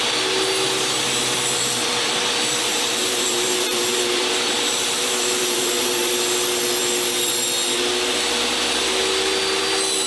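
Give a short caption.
Jobsite table saw starting up.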